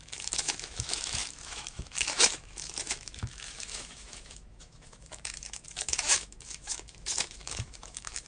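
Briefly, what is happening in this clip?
2019 Bowman Baseball hobby pack foil wrappers crinkling and tearing open, mixed with trading cards being shuffled and sorted by hand: an irregular run of crackles and sharp rustles.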